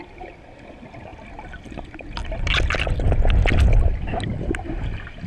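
Water sloshing and bubbling, heard underwater through an action camera's housing. About two and a half seconds in it swells into a louder deep rumble with a cluster of knocks and clatters, as the snorkeller's hand and body move right against the camera, then dies back down.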